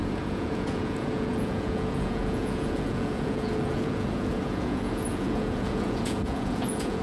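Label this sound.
train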